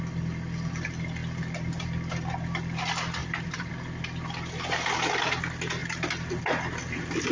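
A felled tree coming down: cracking and snapping of wood and branches that starts about a third of the way in, builds to a heavy crash past halfway, with one sharp crack and a last burst near the end. A low steady engine hum runs underneath.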